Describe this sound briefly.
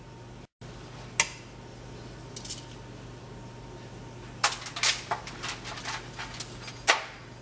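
Metal tongs clinking and scraping against the stainless steel inner pot of a Power Pressure Cooker XL as cooked ribs are lifted out. The clinks are sharp and scattered.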